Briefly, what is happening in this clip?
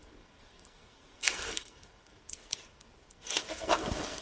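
Rustling and crinkling of a diamond painting canvas and its clear plastic cover film being handled, in three short bursts.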